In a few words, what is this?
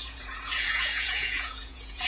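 frying meat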